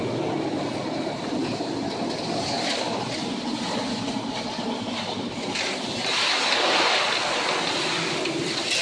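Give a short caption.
Steady rumble of storm wind and heavy seas aboard a chemical tanker as it pitches through huge waves.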